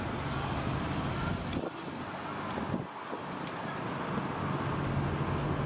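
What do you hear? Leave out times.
Matador ME210LC-1 hydraulic excavator's diesel engine running steadily under load while it digs, its note rising and falling as the boom and bucket work.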